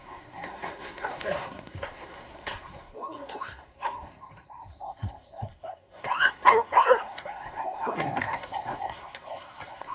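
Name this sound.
baby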